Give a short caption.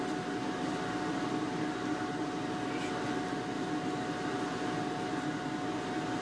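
Two-stroke outboard motor running steadily at a constant speed, with a few faint clicks over it.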